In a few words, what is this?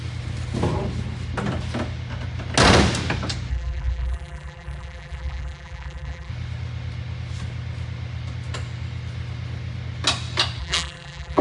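car engine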